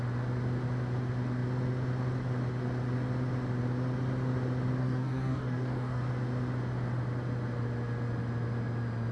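Onboard sound of an E-flite Clipped Wing Cub RC plane's electric motor and propeller in flight: a steady low drone over a hiss of rushing air, its pitch dipping slightly near the end.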